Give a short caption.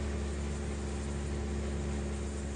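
Large band sawmill running steadily as its blade saws lengthwise through a suar (rain tree) log, an even machine drone with a regular low pulse.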